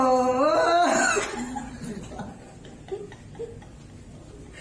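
A drawn-out, wavering vocal note that breaks into a loud burst of laughter about a second in. Softer scattered laughter follows.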